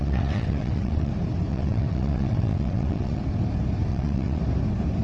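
A steady low rumble of background noise, with a faint voice about half a second in.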